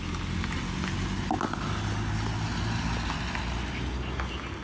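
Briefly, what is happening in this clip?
Cricket bat striking thrown balls in net practice.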